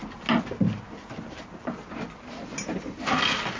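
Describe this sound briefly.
Puppies tussling in play on a wooden deck: paws scrabbling and knocking on the boards.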